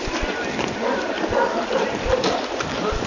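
Murmur of a large street crowd, many overlapping voices, with a few scattered knocks in the second half.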